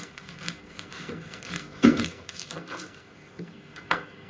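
A kitchen knife cutting through a whole onion on a plastic chopping board: crackling of the papery skin and sharp knocks of the blade on the board, the loudest a little after two seconds in and another about four seconds in.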